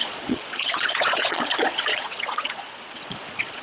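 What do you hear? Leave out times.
Water splashing and running off hands in a river as a steelhead is released, over the steady rush of the river.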